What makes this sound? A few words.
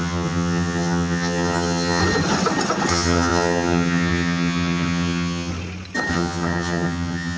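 reversing alarm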